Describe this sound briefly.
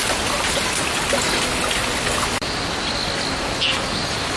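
Light footsteps on a muddy path over a steady rural background, with scattered faint clicks.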